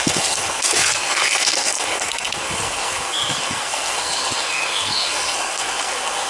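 Canal water splashing and trickling as a magnet-fishing rope and magnet are worked in it. The loudest part is a few splashy bursts in the first two and a half seconds, ending in a quick run of about five clicks. After that there is a quiet steady outdoor wash with a few faint high chirps.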